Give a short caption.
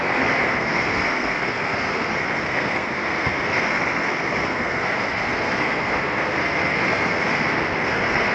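Whitewater rapids rushing and churning around a kayak's hull, heard up close from the boat as a steady, unbroken rush of water.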